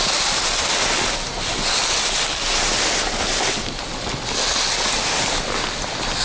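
Tall dry grass and clothing swishing in repeated swells as people step slowly through a field.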